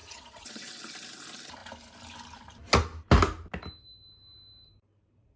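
Tap water running into a pot as rice is washed by hand. Then two loud knocks about half a second apart, followed by a rice cooker's single high beep lasting about a second as its cook button is pressed.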